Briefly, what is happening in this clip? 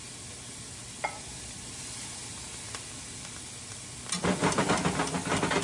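Diced bell peppers and onion with fresh thyme sizzling steadily as they sauté in a skillet.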